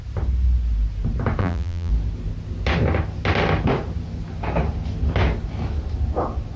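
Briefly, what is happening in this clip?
A string of sharp household knocks and clacks, as of a cupboard door and things being handled and set down.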